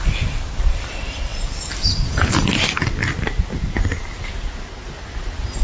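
A brief animal call about two seconds in, over a steady low rumble on the microphone.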